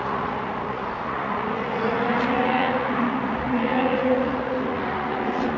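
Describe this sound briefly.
An engine humming steadily.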